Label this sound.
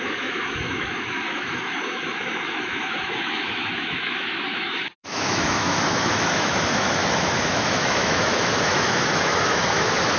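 waterfall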